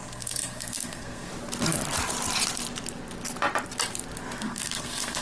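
Metal freeze-dryer trays clinking and scraping as they are slid out of the rack and handled, with a few sharp knocks spread through and some rustling and crinkling of bags.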